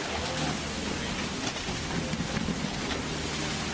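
Sharks thrashing at the water's surface in a feeding frenzy, a continuous hiss of splashing and churning water, over a steady low hum of the boat's machinery.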